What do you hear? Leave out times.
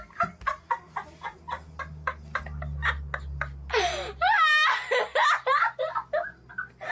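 A boy laughing hard: a long run of short, rapid laugh bursts.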